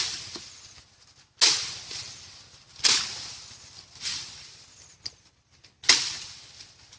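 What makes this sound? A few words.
stick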